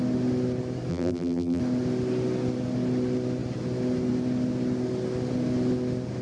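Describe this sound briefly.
Twin piston engines and propellers of a Beechcraft 58 Baron heard from inside the cabin.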